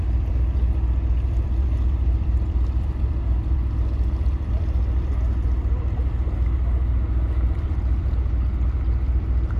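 Steady low drone of construction machinery running. Near the end it cuts to a louder, closer engine hum with a few light clicks.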